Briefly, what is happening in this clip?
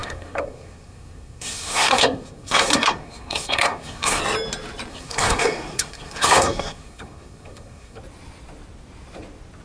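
Scattered clicks and knocks of metal parts and tools being handled at a sawmill's steel frame.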